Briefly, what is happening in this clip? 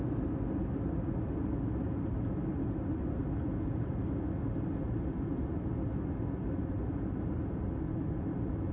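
Airbus A321 cabin noise on landing.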